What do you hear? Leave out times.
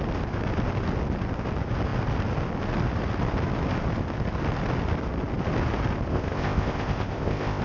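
Wind rushing over a helmet-mounted camera microphone on a Triumph motorcycle at highway speed, loud and steady, with the bike's engine and tyre noise mixed in underneath.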